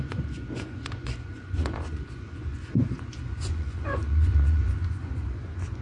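Newborn beagle puppies giving a faint squeak amid soft clicks and rustling as they nurse, with a single low thump about two and a half seconds in.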